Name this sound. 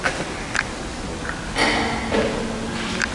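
room tone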